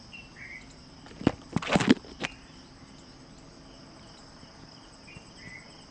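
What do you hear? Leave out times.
Steady high-pitched insect chorus of crickets, with scattered short chirps over it. A few sharp knocks of handling or footsteps cut through.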